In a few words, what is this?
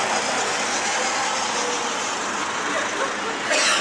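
cough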